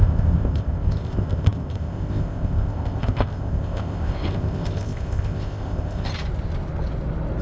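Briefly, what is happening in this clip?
Steady low rumble of a small fishing boat at sea, with scattered light knocks and scrapes as halibut are cut and handled on the metal cleaning table.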